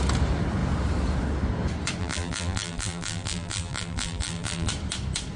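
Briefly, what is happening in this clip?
Sharp clicks from hand work on a small-engine carburetor.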